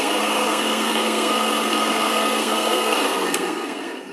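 Electric mixer-grinder with a steel jar running at full speed, blending a powdered drink mix with water. About three and a half seconds in it is switched off with a click and the motor winds down.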